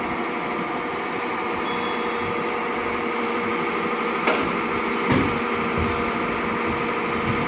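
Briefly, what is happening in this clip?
Hyundai crawler excavator's diesel engine running steadily.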